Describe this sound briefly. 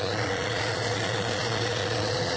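Vacuum cleaner running steadily with a bristle dusting brush on its hose, the airflow sound shifting as the brush is worked over a plastic surface picking up small debris.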